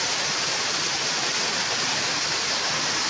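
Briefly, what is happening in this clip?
Steady rushing hiss of a waterfall.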